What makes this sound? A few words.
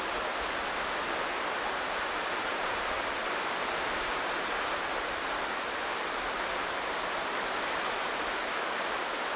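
stream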